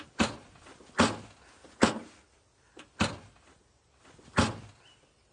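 A series of six separate knocks or thuds, irregularly spaced about a second apart, each dying away quickly.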